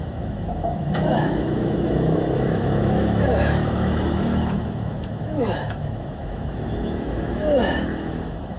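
A man's short effortful grunts, each falling in pitch, about one every two seconds as he works through dumbbell curl reps, over a steady low rumble of city traffic. A single sharp click just after the start as the dumbbell is picked up.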